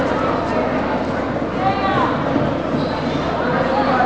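Audience chatter in a hall, with one short high-pitched vocal call about two seconds in that rises and falls in pitch.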